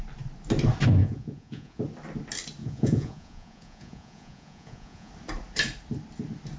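Small screws being handled and fitted with a little Phillips screwdriver into a hard-drive enclosure frame: scattered small metal clicks and light knocks, with a dull thump about half a second in and a sharp click about five and a half seconds in.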